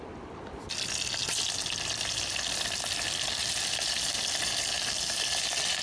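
Dried salted fish (ikan asin) frying in hot oil in a metal pot: a loud, steady sizzle with scattered pops, starting abruptly about a second in.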